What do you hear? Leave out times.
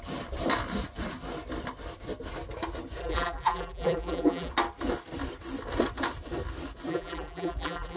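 A scouring pad scrubbed hard across a round metal tray with a raised, dimpled surface, in quick back-and-forth strokes.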